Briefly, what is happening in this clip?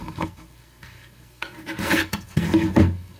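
Pencil scratching and rubbing across a dry acrylic-painted panel in a handful of short strokes.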